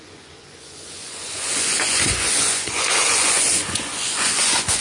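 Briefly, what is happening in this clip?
Soft breathing close to the microphone.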